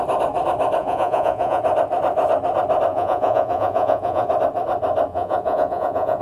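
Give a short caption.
Bachmann G-scale Climax model geared steam locomotive running along the track: its Soundtraxx Tsunami decoder plays the steam-engine sound through the onboard speaker, mixed with the mechanical running noise of the model's drive and wheels on the rails. The sound is steady and rapid, and grows louder as the train comes close.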